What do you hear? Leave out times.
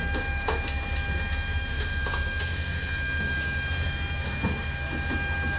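Steady low machinery drone with a constant high whine, the running noise inside a large cargo aircraft's hold, with a few scattered metallic knocks as soldiers work on the helicopter's weapon pylon.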